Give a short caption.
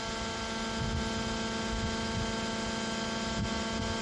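A steady pitched hum with a ladder of overtones, over a low rumble, with a few light knocks.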